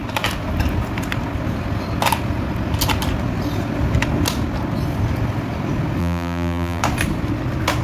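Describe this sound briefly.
Scattered sharp plastic clicks and taps from a toy helicopter's plastic remote control being worked on with a small screwdriver and handled, over a steady low background rumble.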